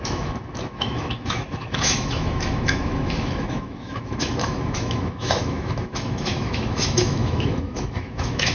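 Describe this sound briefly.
Close-miked eating: chewing, with frequent short clicks of cutlery against dishes.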